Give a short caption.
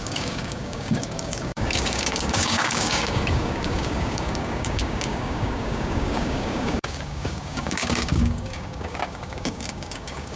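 Car tyres rolling slowly over objects on asphalt in a run of short crushing clips: long stretches of steady tyre-and-road noise, and a few sharp cracks and pops as the items give way.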